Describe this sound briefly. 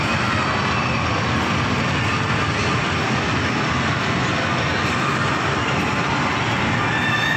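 Steady din of an indoor amusement park, with rides rumbling and a crowd.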